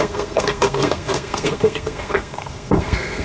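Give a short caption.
Irregular small clicks, taps and rustles of craft materials being handled off-camera.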